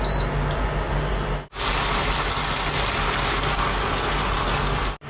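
Stock and vegetables sizzling and bubbling in a hot frying pan as the sauce is stirred. It is a steady hiss, broken by two brief gaps.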